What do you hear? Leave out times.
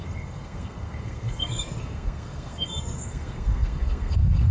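Small birds chirping and calling, short high chirps and a few thin whistles scattered throughout.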